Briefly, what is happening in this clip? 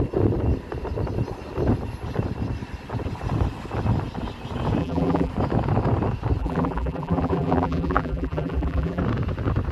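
Moving vehicle heard from inside, with its window open.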